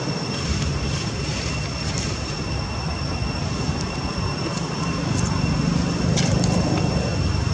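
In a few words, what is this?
ambient noise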